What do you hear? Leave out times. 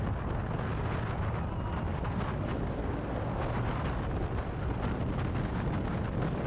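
Steady wind rushing over the microphone of a TVS Ntorq 125 Race XP scooter riding at about 80–90 km/h, with the scooter's single-cylinder engine running underneath.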